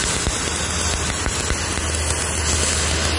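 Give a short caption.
Pressure water jet from a brass hose nozzle blasting algae and grime off a wet concrete floor: a steady hiss of spray with small ticks of water spattering on the surface.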